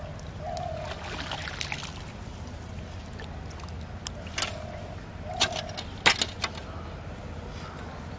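Water pouring and dripping out of a hoop lift net as it is raised from a pond, followed by a few sharp knocks and clicks about four and a half to six and a half seconds in as the net comes down onto the grass bank.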